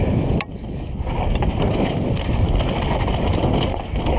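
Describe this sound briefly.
Downhill mountain bike running fast over a loose dirt trail.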